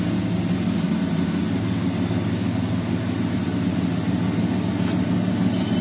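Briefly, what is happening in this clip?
Electric gear motors and hydraulic lift of a stainless steel continuous frying machine running with a steady low hum during a test of the hydraulic mesh-belt lift.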